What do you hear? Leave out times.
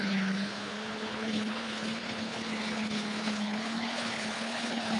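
Pro Stock pulling tractor's turbocharged diesel engine running flat out at a steady high pitch under full load, dragging the weight-transfer sled down the track.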